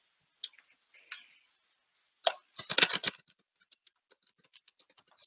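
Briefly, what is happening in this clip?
Computer keyboard being typed on, faintly. A few scattered keystrokes come first.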